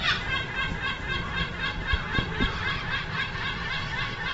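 A bird calling a rapid, steady run of short laughing notes, several a second.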